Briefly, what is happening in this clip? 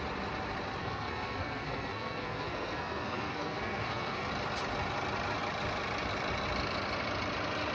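Scania R560 tipper truck's V8 diesel running steadily while driving the hydraulics that raise the tipper body.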